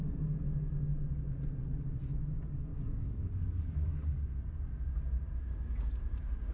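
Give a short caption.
Car engine and road rumble heard from inside the moving car, a steady low drone whose engine note shifts in pitch a couple of times.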